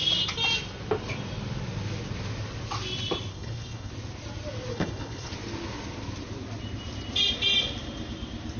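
Street traffic running steadily, with vehicle horns tooting three times, the last near the end. A couple of sharp clicks stand out in between.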